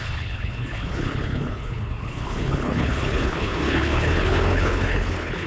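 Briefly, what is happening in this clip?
Cars driving past on a city street.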